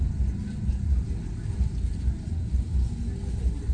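Busy street-market ambience: a low, uneven rumble with faint voices in the background.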